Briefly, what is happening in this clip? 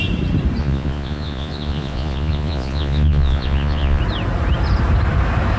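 Street ambience at a quiet railroad crossing.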